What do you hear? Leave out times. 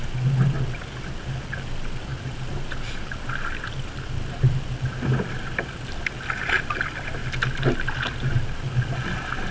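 Water lapping against a kayak's hull, with scattered small splashes.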